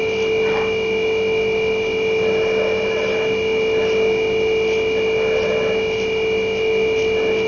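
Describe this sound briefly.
A steady humming tone with a higher whine runs throughout, over which scissors make faint, irregular snips as they cut through cotton cloth.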